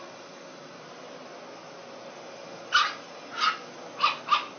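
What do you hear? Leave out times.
French Bulldog puppy barking in rapid clusters of short, high-pitched barks.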